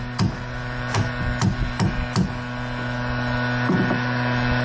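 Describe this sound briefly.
A small sledgehammer striking a claw bar, driving it under old nails in a reclaimed oak beam.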